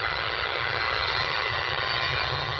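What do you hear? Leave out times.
Boeing 757-200 freighter's jet engines running at taxi power as it taxis for take-off: a steady rush of jet noise with a high-pitched whine.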